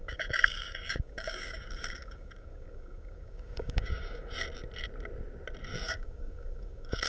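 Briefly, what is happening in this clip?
Underwater sound on a submerged action camera: short rattling bursts, several in quick pairs, with a few sharp clicks over a steady low rumble, as a rattle-equipped squid jig (egi) is jerked along the rocks.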